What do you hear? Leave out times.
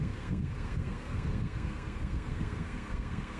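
Outboard motor of a small open fibreglass fishing boat running at a steady cruising speed, with a steady engine hum and wind buffeting the microphone.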